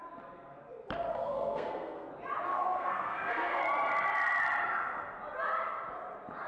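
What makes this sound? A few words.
cricket bat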